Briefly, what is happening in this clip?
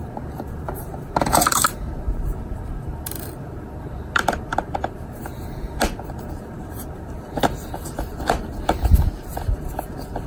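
A small screwdriver turning out the tiny screws that hold a laptop's hard-drive caddy: scattered light clicks and scrapes of the bit in the screw heads.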